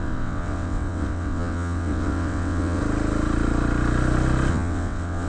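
Trail motorcycle engine running under steady throttle while riding. Its pitch climbs slowly, then the revs drop sharply just before four and a half seconds in and it carries on at a lower note.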